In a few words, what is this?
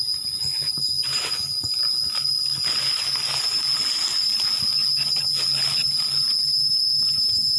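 tapping knife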